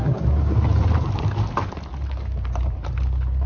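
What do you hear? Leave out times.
Car crawling over a deeply potholed dirt road: a low engine and tyre rumble, with stones and gravel knocking and crunching under the wheels.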